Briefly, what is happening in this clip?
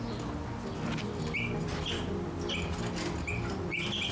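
Small songbirds chirping.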